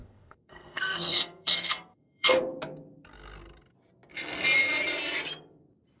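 A fork strikes a plate once, then black chalk scrapes across a rough, cracked plaster wall in a series of short strokes, the last a longer scrape of about a second.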